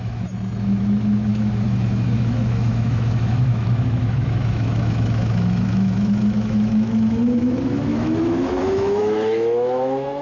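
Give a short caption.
Bugatti Veyron Grand Sport's quad-turbo W16 engine running at a steady low idle.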